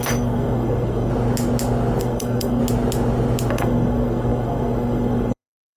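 A sifter being tapped to dust powdered sugar over madeleines: one louder knock, then about ten sharp ticks over two seconds, over a low steady hum that cuts off abruptly near the end.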